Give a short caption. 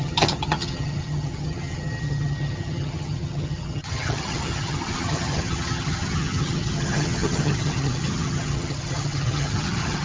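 Boat engine running under way, with a rush of wind and water noise.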